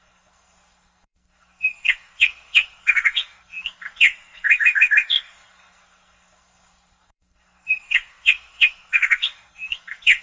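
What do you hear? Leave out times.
Songbird chirping from a looped background recording.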